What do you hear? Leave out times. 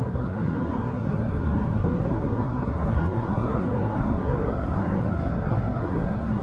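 Yamaha MT-125's single-cylinder four-stroke engine running steadily at cruising speed over a dense rush of wind and road noise.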